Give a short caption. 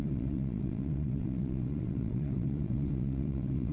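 Steady low roar inside the cabin of a Boeing 737-800 in flight: its CFM56-7B engines and the rushing airflow, heard from a window seat behind the wing.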